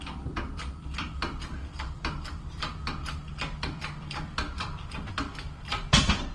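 A bottle-jack shop press being pumped, its jack clicking about three to four times a second as it forces a golf cart rear axle shaft out of its old bearing. Near the end the bearing breaks free with a loud bang.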